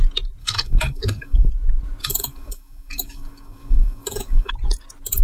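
A few scattered, soft clicks of a computer mouse, with faint low thumps.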